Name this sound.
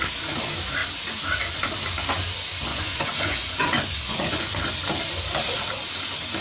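frying food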